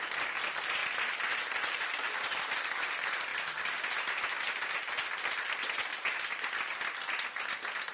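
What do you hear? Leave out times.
An audience of over a hundred people clapping together in a sustained round of applause.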